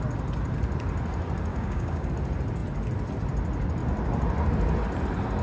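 City street ambience: a steady rumble and hiss of traffic.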